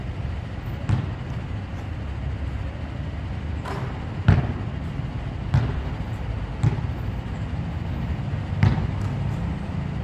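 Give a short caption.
A basketball bouncing on a hard outdoor court and striking the backboard and rim during shooting practice.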